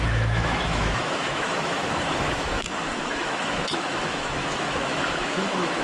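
Shallow river water running and trickling over rocks around a netted steelhead, with a low rumble that stops about a second in. Two sharp clicks about two and a half and three and a half seconds in, then a fainter one near the end, as metal hemostat forceps are worked at the fish's mouth to take out the hook.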